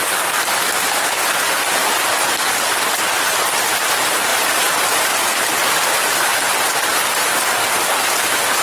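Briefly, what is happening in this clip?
Steady rainfall: an even hiss of rain with scattered ticks of single drops.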